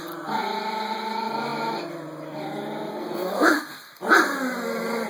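Yorkie-Pom puppies growling in play while tugging a rope toy between them: a long, steady growl through the middle, with sharper yelping growls at the start and twice more about three and four seconds in.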